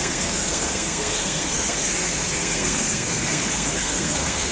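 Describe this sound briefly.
Steady rush of flowing river water, with a steady high hiss over it.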